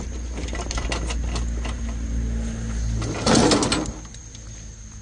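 Steady low mechanical hum with a faint steady whine. A short burst of rustling noise comes a little past halfway, and the hum falls away after it.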